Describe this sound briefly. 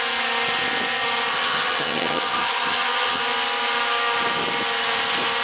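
A DJI Phantom quadcopter fitted with T-Motor MN2214 920KV brushless motors flying overhead: a steady buzzing whine of motors and propellers that holds an even pitch.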